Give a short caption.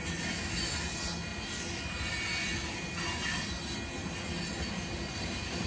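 Loaded limestone freight cars rolling steadily past, with the continuous rumble and rattle of steel wheels on rail and a faint high-pitched wheel squeal.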